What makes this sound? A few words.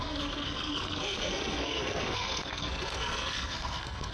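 RC car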